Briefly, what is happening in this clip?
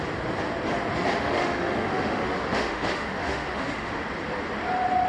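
Electric suburban local train running on the rails, heard from inside the carriage, with wheels clattering over the rail joints.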